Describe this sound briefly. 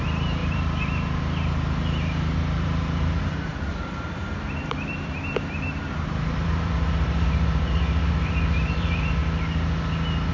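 Small birds chirping in short, repeated bursts over a steady low hum.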